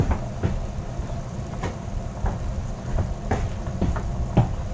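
Braised pork belly sauce simmering in a wok, with faint, irregularly spaced pops of bubbles breaking, about ten in all.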